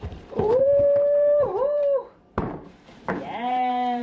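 A woman's long, drawn-out wordless exclamation, high and held with a brief wobble in the middle, then a lower 'ohh' that falls in pitch near the end. There is a single thump between the two.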